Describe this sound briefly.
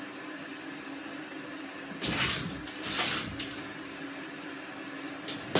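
A cat leaping up from a cat tree and scrambling through a lifted drop-ceiling tile.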